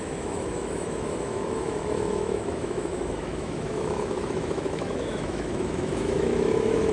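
Vintage tram running toward the listener on a curve: a steady droning hum over street noise, growing louder over the last second or so as it comes close.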